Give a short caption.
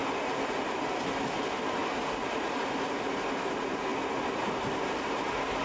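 Tobu 5700-series electric train running along the track, heard from the front of the cab as a steady running noise of wheels and motors.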